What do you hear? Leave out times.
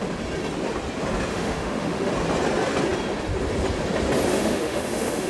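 Train cars rolling past on the rails: a steady rumble of steel wheels with repeated clicks over rail joints and a brief high wheel squeal.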